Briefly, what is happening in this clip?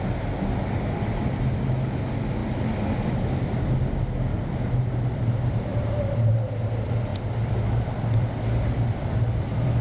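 Motorcycle engine running steadily at cruising speed, heard from on board the bike, with road and wind noise, ringing back from the walls of a rock tunnel.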